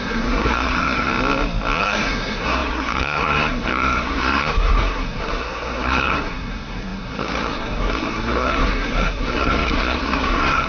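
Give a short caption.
Yamaha dirt bike engine revving up and down as it is ridden hard along a dirt trail, its pitch repeatedly rising and falling.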